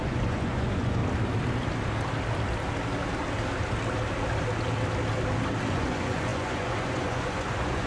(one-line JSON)
{"title": "永豐圳, Xindian Dist., New Taipei City - Irrigation waterway", "date": "2012-02-21 13:04:00", "description": "Stream and Birds, Irrigation waterway, Aircraft flying through\nZoom H4n + Rode NT4", "latitude": "24.95", "longitude": "121.52", "altitude": "46", "timezone": "Asia/Taipei"}